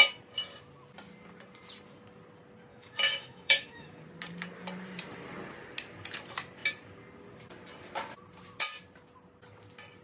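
Scattered metallic clinks and knocks as a tape measure, a MIG torch and a flat steel bar are handled and set down on a perforated steel welding table. The sharpest knocks come just after the start, twice a little past three seconds in, and once near the end.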